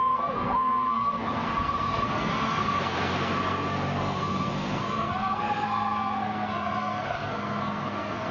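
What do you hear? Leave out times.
Fire apparatus siren wailing in repeated rising-and-falling sweeps.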